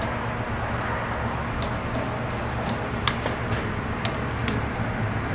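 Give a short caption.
Light, scattered metal clicks and ticks of a hand driver turning and seating a small bolt in a motorcycle steering damper's clamp mount, over a steady low hum.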